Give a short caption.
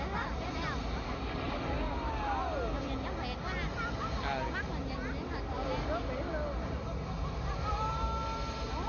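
Voices with many rising and falling sliding sounds over a steady low rumble, from an outdoor water-screen projection show and its audience.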